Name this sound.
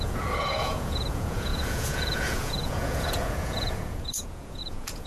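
cricket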